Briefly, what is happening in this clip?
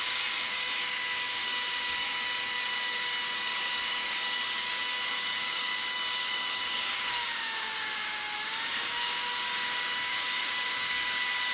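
A power tool's electric motor spinning a small-block Mopar 318 oil pump drive shaft while a Scotch-Brite pad is pressed against it to polish out scoring.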